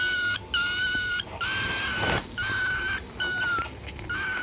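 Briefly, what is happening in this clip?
Cockatiel calling over and over.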